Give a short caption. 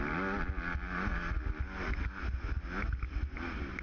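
Motocross bike engine heard onboard, revving hard and rising and falling in pitch over and over as the rider accelerates and backs off through the corners, with heavy wind rumble on the camera microphone.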